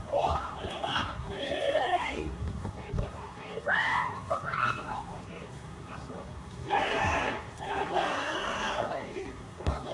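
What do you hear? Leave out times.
Several players shouting and calling to each other in short bursts.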